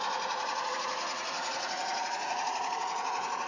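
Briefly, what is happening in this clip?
Model Irish 141 class diesel's DCC sound decoder playing an EMD 567 diesel engine sound through a bass-enhanced speaker, mixed with the model's running noise as it passes with wagons.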